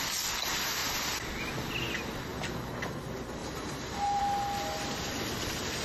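Steady hiss of pop-up lawn spray sprinklers watering grass, with a few faint ticks and a brief high tone about four seconds in.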